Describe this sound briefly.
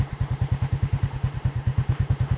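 Motorcycle engine running with a fast, even throb that starts abruptly at a cut.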